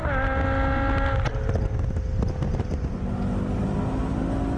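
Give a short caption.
BMW M5 E60's V10 engine, heard at its quad exhaust, under hard acceleration. The revs climb steeply and drop sharply at each of about four upshifts.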